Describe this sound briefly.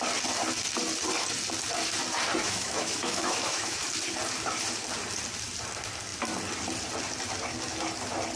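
Onion and tomato purée sizzling in hot oil in a non-stick kadai, a steady frying hiss.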